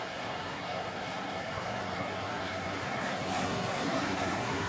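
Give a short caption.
A pair of Class 66 diesel-electric locomotives, their two-stroke EMD V12 engines running, pass close by with wheels clattering over rail joints.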